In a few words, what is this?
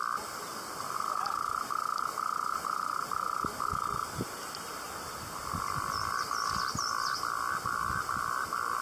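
frog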